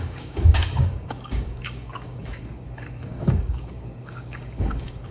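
A person chewing food close to the microphone, with scattered small clicks of wooden chopsticks against a plastic bento tray and a few dull low thumps, the loudest about half a second in.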